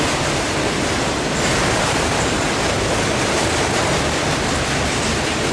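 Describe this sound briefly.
Freight train of multilevel autorack cars rolling past: a steady, loud noise of steel wheels running on the rails.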